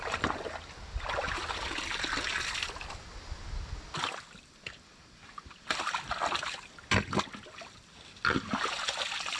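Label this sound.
water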